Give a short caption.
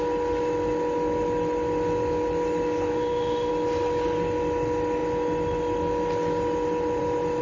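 A steady, even hum at a few fixed pitches that does not change; the soft folding of the batter is not heard over it.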